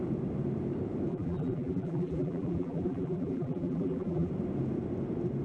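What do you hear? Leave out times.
Steady cabin noise inside a Boeing 737-800 on approach, heard from a rear seat: the hum of its CFM56-7B turbofan engines and the rush of air past the fuselage, with a constant low drone.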